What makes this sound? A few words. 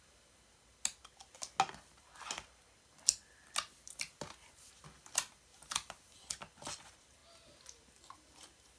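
slime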